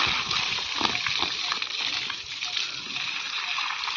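Water from a garden hose spraying onto a calf and splashing on a brick floor: a steady hiss of spray with irregular splatter.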